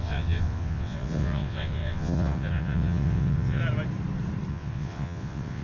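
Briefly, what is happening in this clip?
Car engine idling with a low, steady note, with voices over it.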